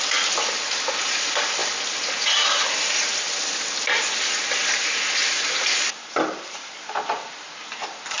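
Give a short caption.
Cubed lamb frying in hot oil with sliced onions, a steady sizzle with the clicks and scrapes of a wooden spatula stirring it in the pan.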